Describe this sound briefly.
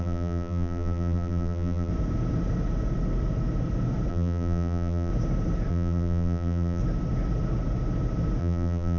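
Helicopter in flight: a loud, steady rotor and engine drone, a deep rumble with a constant high whine on top that does not change.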